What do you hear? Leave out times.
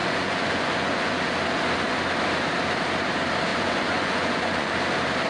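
Sightseeing boat under way at steady cruising speed: a constant engine drone with a faint steady hum, mixed with the rush of water and air.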